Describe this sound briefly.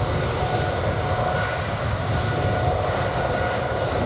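Boeing 777's twin jet engines spooling up to takeoff thrust.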